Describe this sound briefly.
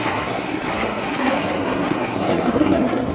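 Roar of a formation of Black Eagles T-50B Golden Eagle jets passing overhead.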